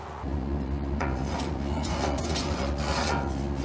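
A steady machine hum starts about half a second in and keeps going, with rubbing and scraping handling noises over it.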